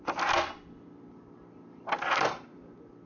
deadbolt;lock
Using a deadbolt.
deadbolt, lock, unlock